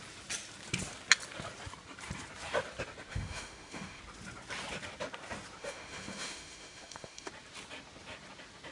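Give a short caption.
A dog panting in short, quick, irregular breaths.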